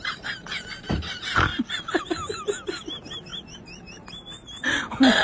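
High-pitched, rapid giggling laughter, pulsing several times a second and trailing off about four seconds in. Near the end a loud outburst of men's voices and laughter breaks in.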